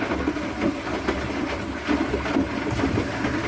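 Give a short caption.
Asko 12605 front-loading washing machine in its final rinse.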